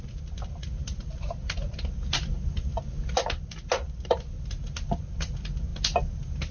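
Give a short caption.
A knife scraping the seeds out of a halved green papaya.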